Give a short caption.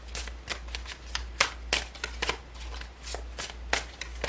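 A deck of tarot cards shuffled overhand by hand.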